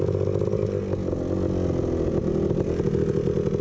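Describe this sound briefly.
Honda TRX250R ATV's two-stroke single-cylinder engine running under throttle, its pitch rising and falling as the rider works the throttle.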